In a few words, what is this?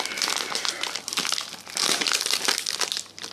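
card pack wrapper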